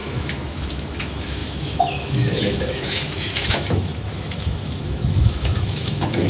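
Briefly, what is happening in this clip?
A plastic shower diverter and CPVC pipe fittings being handled and fitted onto pipe ends in a wall chase.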